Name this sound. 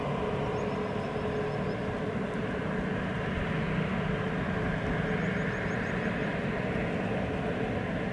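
jet engine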